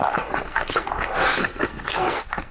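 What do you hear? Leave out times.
Close-miked eating sounds of cream puffs and batter-fried food.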